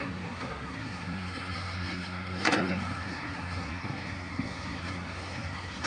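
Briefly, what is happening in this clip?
Hitachi hydraulic excavator's diesel engine running steadily under load while it digs into an earth bank.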